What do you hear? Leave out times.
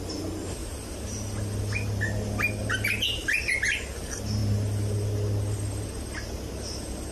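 Red-whiskered bulbuls calling.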